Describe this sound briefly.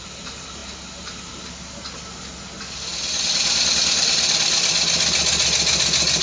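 Stuart Twin Victoria twin-cylinder model steam engine running on compressed air with a rapid, even beat.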